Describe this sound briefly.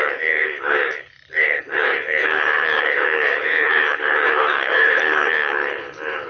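A breeding chorus of male Indian bullfrogs calling together, loud overlapping pulsing croaks.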